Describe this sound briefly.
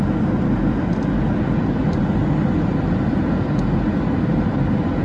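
Steady cabin noise of a Boeing 737-700 in cruise, heard from a window seat over the wing: engine and airflow noise as an even, deep rumble with a faint hum.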